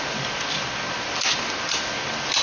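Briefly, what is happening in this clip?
Irregular sharp clicks and taps of a laptop LCD panel and its metal hinge brackets being handled and fitted on a workbench.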